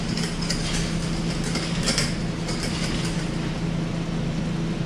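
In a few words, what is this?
wheel dolly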